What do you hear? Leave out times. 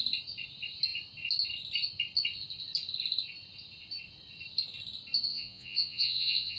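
Insects calling in chorus.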